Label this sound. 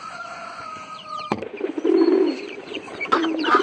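poultry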